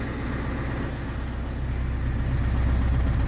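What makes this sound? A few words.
excavator engine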